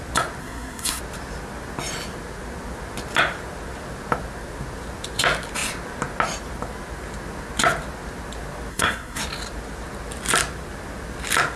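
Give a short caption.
Chef's knife chopping celery on a bamboo cutting board.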